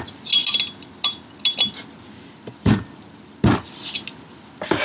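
A wrench clinking against the nut of a turbocharger's V-band clamp as it is tightened: irregular sharp metal clicks, roughly one a second, a few with a brief ring.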